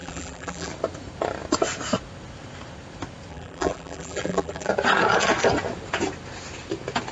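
Handling of a picture book and a page being turned: a few light taps, then a papery rustle about four and a half seconds in.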